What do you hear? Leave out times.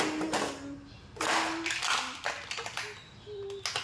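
Clear plastic sheeting crinkling and rustling in short, irregular crackles as a toddler handles and crawls over it on a tiled floor.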